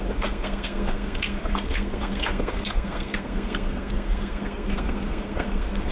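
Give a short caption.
Close-up chewing of a mouthful of rice mixed with mashed okra (bhindi bhorta), with small wet mouth clicks and smacks scattered throughout. A faint steady hum sits behind it.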